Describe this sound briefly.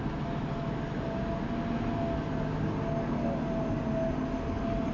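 Steady city vehicle noise: a dense low rumble with a sustained, slightly wavering high whine running through it.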